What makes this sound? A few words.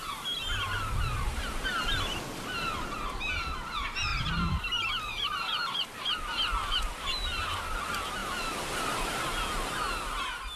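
ocean waves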